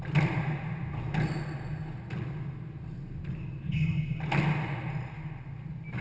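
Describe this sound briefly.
Squash rally.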